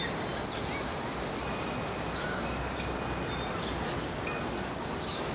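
Steady rush of wind and rolling noise on a phone microphone carried on a moving bicycle, with short, high tinkling tones scattered over it.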